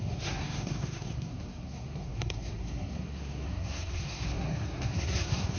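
Outdoor market background: a steady low rumble, with short bursts of rustling and scraping and two sharp clicks, one midway and one near the end.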